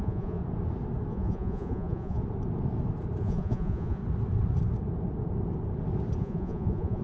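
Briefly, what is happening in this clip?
Steady road and tyre noise heard from inside a Tesla electric car's cabin at highway speed, a low, even rumble with a few faint ticks and no engine note.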